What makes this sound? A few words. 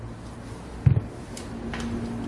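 impact driver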